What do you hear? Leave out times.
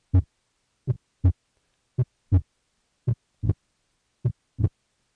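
Human heart sounds through a stethoscope at the left upper sternal border.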